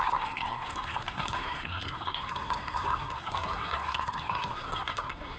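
Water pouring from an emergency drinking-water pouch into a stainless steel cup in a thin, steady trickle that thins out near the end, followed by a couple of light clicks.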